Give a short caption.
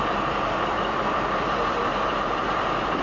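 DB class 218 diesel locomotive's MTU 4000 engine idling steadily at a standstill.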